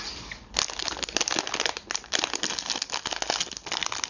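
Foil-lined plastic snack packet crinkling in the hands as it is pulled open: a short rustle at the start, then a dense run of crackles from about a second in.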